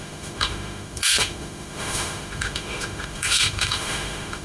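Toy ping-pong ball gun firing with one sharp spring snap about a second in, then a quick run of plastic clicks a couple of seconds later as it is pulled back to load again.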